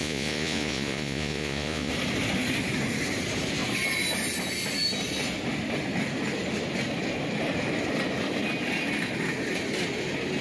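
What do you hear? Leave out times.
Freight train of empty gondola cars rolling steadily past.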